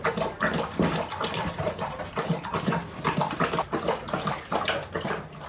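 Great Dane lapping water from a stainless steel bowl: a quick, irregular run of wet, splashy laps.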